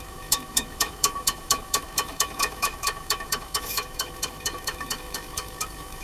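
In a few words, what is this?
clicking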